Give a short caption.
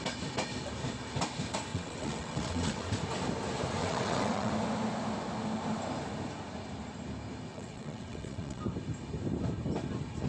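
A goods train of Indian Railways BOXN open-top wagons passing close by: steel wheels clattering rhythmically over the rail joints over a low rumble.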